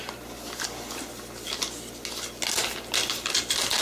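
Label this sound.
plastic bag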